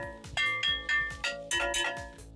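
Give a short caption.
Wooden spoons drumming on hanging metal pots and pans.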